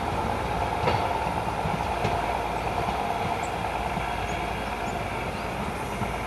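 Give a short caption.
ZSSK class 811 diesel railcar pulling away, its engine and running gear fading steadily as it moves off.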